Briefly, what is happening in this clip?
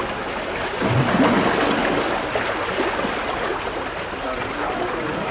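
Small sea waves washing against shoreline rocks.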